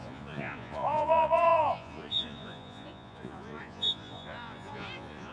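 Background voices talking and calling out, with one loud, drawn-out shout about a second in. Two short high-pitched tones come about two and four seconds in.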